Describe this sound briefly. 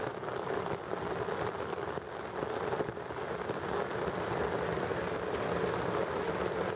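Steady rain falling and splashing on a wet asphalt street and concrete sidewalk.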